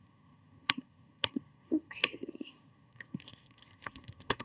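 Computer keyboard typing: a few separate key clicks, then a quick run of keystrokes in the last second or so.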